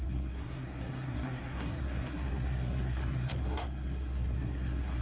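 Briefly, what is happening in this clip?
Farm tractor engine running steadily, with a few scattered sharp knocks.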